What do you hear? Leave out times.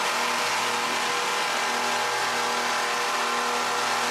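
A passenger speedboat's engines running steadily at cruising speed, a constant drone over the hiss of rushing water and wind.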